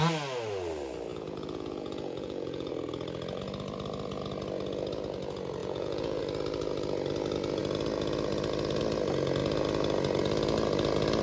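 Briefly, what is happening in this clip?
Two-stroke chainsaw running near full throttle.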